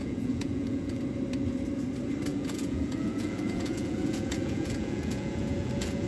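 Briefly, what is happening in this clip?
An airliner's jet engines heard from inside the cabin: a steady rumble.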